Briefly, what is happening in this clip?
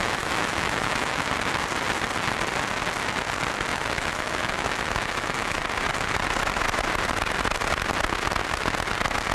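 A large dinner audience applauding steadily.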